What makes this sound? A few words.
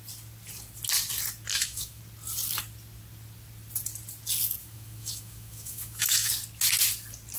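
slime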